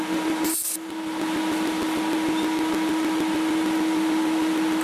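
MIG welder running with a steady hum, with a short hiss about half a second in.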